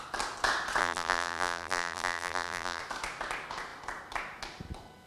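Small audience clapping: a quick patter of claps that thins out and dies away about four and a half seconds in.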